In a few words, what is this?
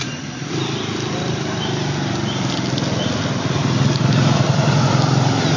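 ambient rumble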